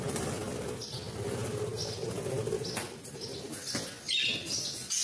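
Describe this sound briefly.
Budgerigars chirping in short high calls.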